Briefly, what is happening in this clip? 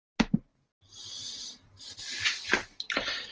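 Soft breathing noise on the microphone.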